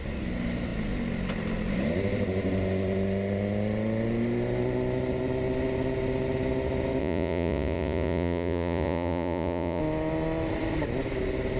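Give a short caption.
BMW S1000RR inline-four motorcycle engine under way, held at a steady cruise.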